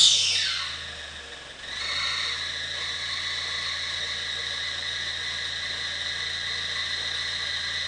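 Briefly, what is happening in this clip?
Skoda Fabia engine revved in three quick blips.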